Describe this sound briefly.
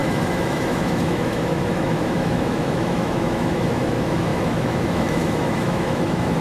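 Matsuura CUBLEX-42 mill-turn CNC machine cutting a metal part under flood coolant. A steady, dense rush of spraying coolant and cutting noise, with a steady whine running through it.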